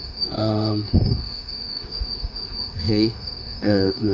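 A cricket trilling steadily at one high pitch, with a man's voice making three short wordless sounds: about half a second in, and twice near the end.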